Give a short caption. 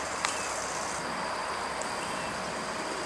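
Steady outdoor ambience of insects chirring at a constant high pitch, over a soft hiss.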